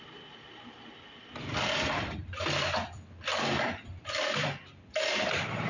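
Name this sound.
chain hoist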